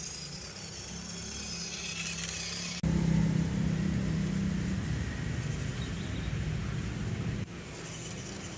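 Small-scale RC 4x4 trucks driving, their electric motors and gear drives whirring steadily. It turns much louder about two and a half seconds in and drops back near the end.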